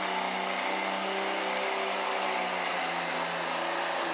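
Diesel pickup truck engine running at high revs under full load while pulling a sled, with a loud, steady note that wavers slightly in pitch.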